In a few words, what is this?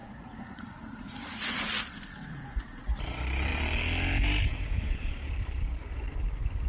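insect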